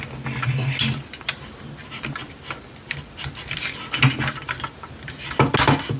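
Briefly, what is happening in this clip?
Small clicks, rubbing and snaps of a transforming robot action figure's parts as they are shifted and tabbed into place by hand.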